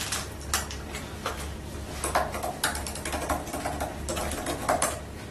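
Typing on a laptop keyboard: faint, irregular keystrokes with short pauses between runs.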